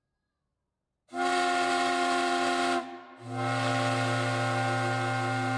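Lunkenheimer No. 3 three-chime steam whistle branch (5-, 6- and 8-inch bells), blown on compressed air, sounds a loud, steady multi-note chord starting about a second in. It breaks off briefly about three seconds in, then resumes with a deeper note added, draining the air compressor tank.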